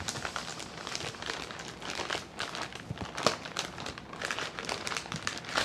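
Thin plastic packaging and plastic film sheets crinkling and crackling irregularly as a bag of spare LCD protective films is opened and the sheets are handled.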